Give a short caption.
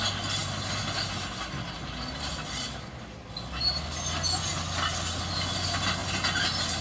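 Crawler bulldozer at work.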